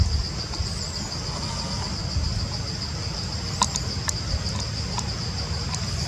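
Insects droning steadily on one high pitch, over a low rumble, with a few faint clicks about three and a half seconds in.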